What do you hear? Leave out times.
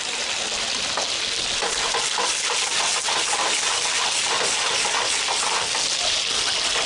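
Shrimp and baby corn sizzling in olive oil and butter in two frying pans, a steady crackling hiss with a few sharp clicks.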